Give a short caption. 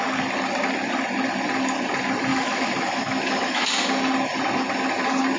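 Bread pakoda deep-frying in hot oil in a kadhai, a steady sizzle.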